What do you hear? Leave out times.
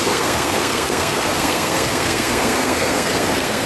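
Hot-spring stream rushing steadily, an even wash of water noise.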